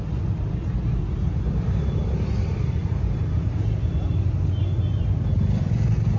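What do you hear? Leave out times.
Steady low rumble of road traffic passing.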